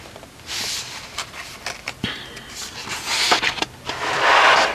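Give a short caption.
Paper pages of an art journal being handled and turned by hand.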